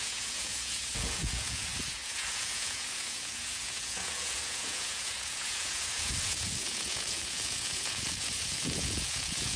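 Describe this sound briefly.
Ground-beef burger patties sizzling on a hot flat-top griddle, with a metal spatula scraping the steel.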